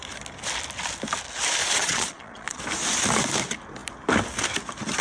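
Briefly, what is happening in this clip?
Plastic garbage bags and loose trash being rummaged through by hand: steady crinkling and rustling broken by irregular knocks and cracks as items are shoved aside.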